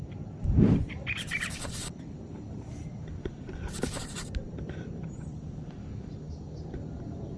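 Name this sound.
bird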